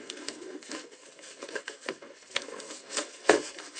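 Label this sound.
cardboard box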